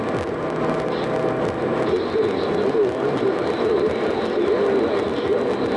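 Steady road and tyre noise inside a car cruising at highway speed.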